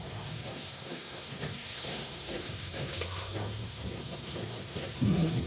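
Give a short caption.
Steady sizzling hiss from a hot iron wok over a wood fire.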